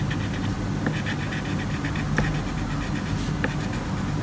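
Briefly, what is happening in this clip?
Crayon scratching faintly on paper as a drawing is coloured in, in short rubbing strokes, with a few faint clicks scattered through.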